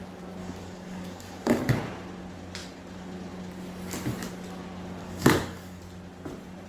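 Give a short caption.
Scattered knocks and thuds of a weighing machine's shipping box and packing being handled and opened.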